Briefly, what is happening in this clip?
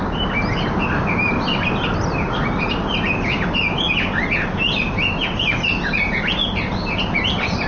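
Wild birds chirping and singing over a steady background hiss.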